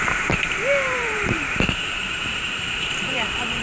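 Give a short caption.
Steady wash of sea water on a rocky shore, with a few short clicks and brief faint voice-like calls over it.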